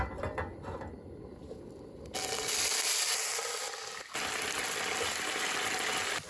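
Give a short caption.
Food frying and sizzling in a pan, cut together from short clips, with clicks and scrapes of a cooking utensil.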